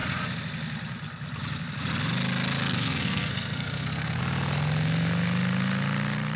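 A vehicle engine running, its pitch rising and falling, with a second engine note crossing it about two and a half seconds in.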